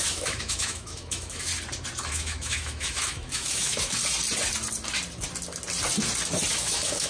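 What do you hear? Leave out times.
A small dog playing with plush toys on a rug: irregular scuffling and mouthing sounds in bursts.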